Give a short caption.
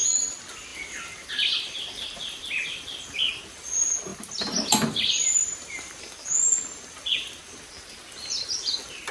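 Several jungle birds chirping and calling in short, repeated phrases.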